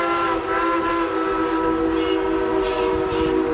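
Steam locomotive No. 190's Lunkenheimer chime whistle sounding one long, steady blast: several notes held together as a chord.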